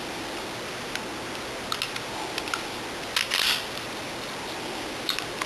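Metallic clicks and clacks of a Kimber 1911 .45 ACP pistol being worked by hand during a safety check. There are several separate clicks, with the loudest pair about three and a half seconds in.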